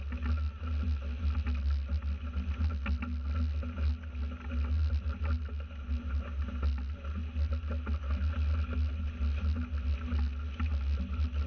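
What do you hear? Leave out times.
Wind buffeting the camera microphone and water rushing and spraying past the hull of a Catri 24 foiling trimaran sailing at about 20 knots: a steady heavy rumble with a constant hiss and some faint steady tones over it.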